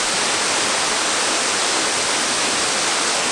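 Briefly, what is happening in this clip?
Creek water running.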